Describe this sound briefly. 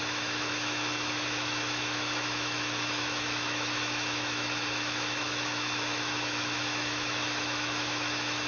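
Hair dryer running steadily: a constant rush of blown air over a low motor hum, with a thin high whine on top.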